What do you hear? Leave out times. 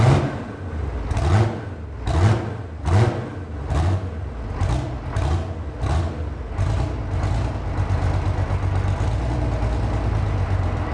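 Foden FD6 six-cylinder two-stroke diesel engine running just after starting, its throttle blipped again and again in short revs.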